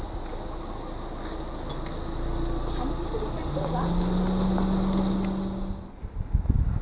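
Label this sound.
insects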